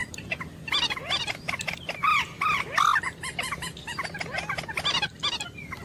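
A waterbird lure call played from a bird trapper's caller speaker: quick clusters of rising-and-falling chirping notes, loudest in the middle.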